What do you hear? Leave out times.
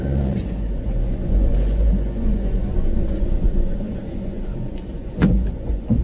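Car on the move.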